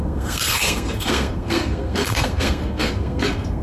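Close crunching and chewing of a wasabi Doritos chip eaten together with a Korean shrimp cracker: a run of crisp crunches, about three a second.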